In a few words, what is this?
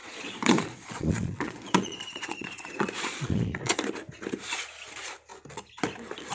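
cardboard box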